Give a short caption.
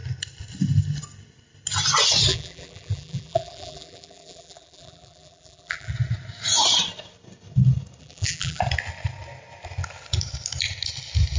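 A finger crushing thin pieces of gym chalk into powder. Crisp crackles and crunches come in several bouts, mixed with soft powdery squishes.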